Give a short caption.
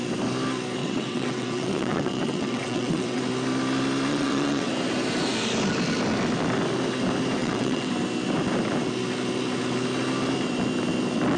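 Dirt bike engine running steadily at riding speed, heard from on the bike, with scattered knocks and rattles.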